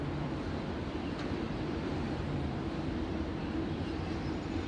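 Steady distant city traffic noise, an even, constant hum with no separate events standing out.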